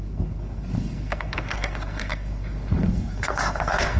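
Chalk writing on a blackboard: a run of quick sharp taps about one and a half seconds in, then a denser burst of tapping and scratching near the end.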